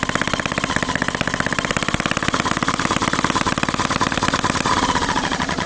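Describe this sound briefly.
Retrol HM01 single-cylinder four-stroke model engine running.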